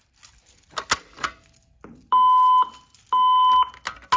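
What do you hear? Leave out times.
Fire alarm speakers of a Farenhyt IFP-300ECS voice evacuation system sounding the evacuation tone.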